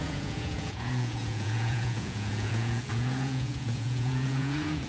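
Off-road 4x4 engine revving under load, its pitch rising in two long pulls with a short dip about three seconds in. There is an abrupt break about a second in.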